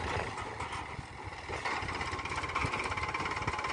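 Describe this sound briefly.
Diesel engines of a JCB 3DX backhoe loader and a Farmtrac tractor running.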